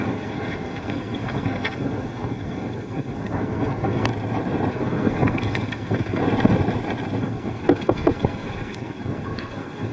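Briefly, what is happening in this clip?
Bicycle ride heard from an action camera: a steady rolling noise with sharp knocks and rattles.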